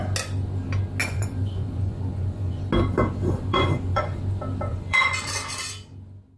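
Metal ladle and cooking pot clinking and knocking against each other, the glass mug and the stove: a few separate clinks, then a louder clatter about four and a half seconds in, over a low steady hum. The sound stops about five and a half seconds in.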